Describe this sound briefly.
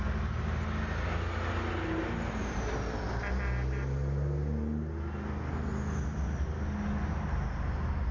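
Heavy trucks driving past one after another, their diesel engines running.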